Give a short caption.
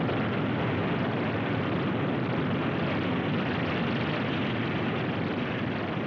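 Corporal missile's acid-aniline liquid-fuel rocket motor firing as the missile lifts off and climbs: a steady rushing roar that slowly fades.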